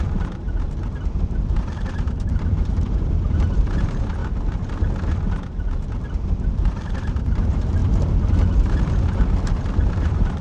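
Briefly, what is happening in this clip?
Steady rumble of a passenger van on the move, heard from inside the cabin: engine and road noise with rushing air.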